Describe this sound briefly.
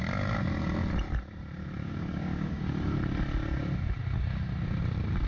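Motorcycle engine running and revving under changing throttle, with a heavy rumble and some clatter.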